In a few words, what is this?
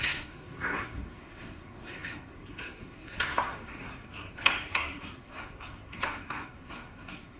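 screwdriver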